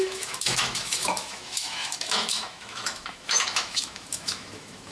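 An irregular run of sharp clicks and clattering knocks, several a second, stopping near the end.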